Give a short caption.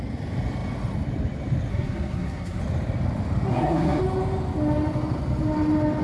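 Steady road traffic rumble.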